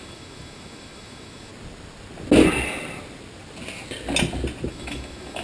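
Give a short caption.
Hand tools on a small engine's flywheel nut.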